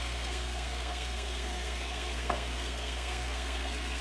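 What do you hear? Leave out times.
Chunks of meat sizzling in a frying pan as they are stirred with a spatula.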